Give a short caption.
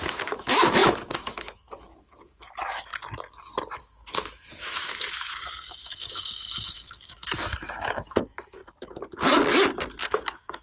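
Slime being mixed with make-up and glitter in a glass tray: irregular scraping and squishing noises, with a handful of louder sharp sounds.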